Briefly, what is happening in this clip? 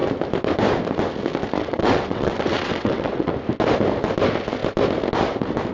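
Fireworks and firecrackers going off in a continuous barrage, many bangs and crackles overlapping with no break.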